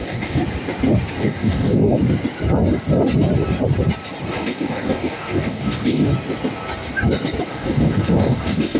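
An electric train running past on the line, its wheels clattering over the rail joints in an uneven run of low knocks and rumble.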